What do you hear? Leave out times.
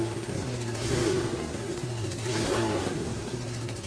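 Honda CB750 SOHC inline-four engine running.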